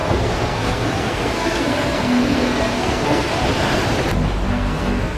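Steady outdoor noise of ocean surf and wind on the microphone, with a deeper low rumble coming in a little before the end.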